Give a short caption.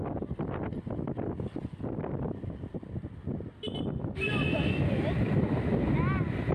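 Motorbike ride heard from the pillion seat.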